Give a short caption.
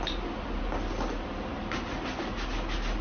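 Steady rubbing on a leather shoe during polishing, with a few light clicks.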